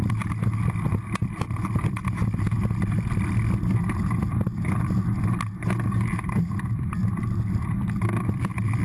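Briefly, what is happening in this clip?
Mountain bike rolling downhill on a rocky dirt trail: a loud, steady, muffled rumble of tyres and frame, broken by many brief knocks as it goes over rocks and bumps.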